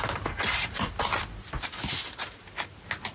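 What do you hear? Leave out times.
Paper pages of a handmade junk journal being handled and turned: soft, scattered rustles and light paper taps throughout.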